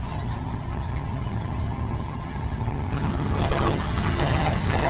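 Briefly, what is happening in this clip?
Heavy earthmoving machinery's diesel engine running under load.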